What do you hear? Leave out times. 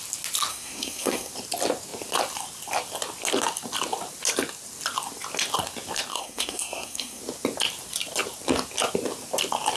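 Close-miked chewing and biting of two people eating fried whole chicken and green chillies by hand, a steady run of irregular sharp crunches and crackles.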